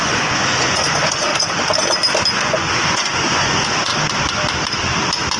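Quick repeated hammer taps on a steel punch set against the output shaft of a power window motor's gear housing, peening the shaft so it won't pull out. Several sharp taps a second start about half a second in and keep going, over a steady loud background noise.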